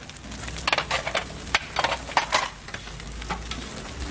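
Sorghum hotteok frying in oil on a flat griddle. Over it, a quick series of sharp metal clinks and scrapes comes from utensils and stainless steel lids being handled on the griddle, mostly in the first half.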